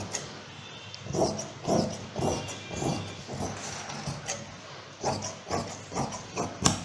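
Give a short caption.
Fabric scissors cutting through layers of cloth.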